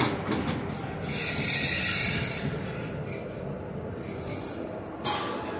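Steel wheels of an Indian Railways WAP-4 electric locomotive squealing against the rails as it rolls slowly in, in two high-pitched spells, the first and loudest about a second in, the second shorter about three and a half seconds in. A sharp knock sounds at the start and another near the end.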